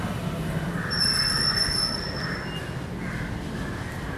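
A steady high-pitched squeal held for about a second and a half, a little over half a second in, over a constant low background hum.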